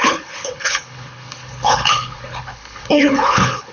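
A person swallowing a drink in faint gulps, quiet apart from a low drone in the middle, then a disgusted "ew" near the end.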